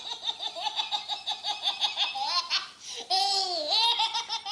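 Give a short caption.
Baby belly-laughing.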